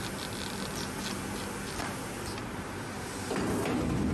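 An air-bubble film slitting machine (PRTC-1600) running steadily with a low hum and light rapid ticking. There is one sharp click about two seconds in, and a louder rush of noise from about three and a half seconds in.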